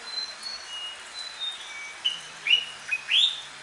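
Songbird singing: a phrase of short whistled notes ending in a quick upward sweep, heard twice, with fainter thin high whistles in between.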